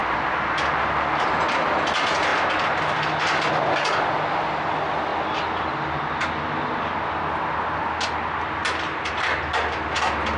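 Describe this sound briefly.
Scattered knocks and clanks from hands-on work hanging a window evaporative cooler, over a steady outdoor hiss.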